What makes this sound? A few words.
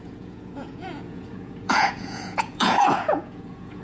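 cough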